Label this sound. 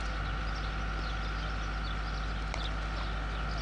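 cricket bat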